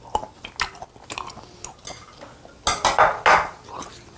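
Close-miked chewing of a mouthful of grilled flounder, with scattered small clicks and mouth sounds and a few louder ones about three seconds in.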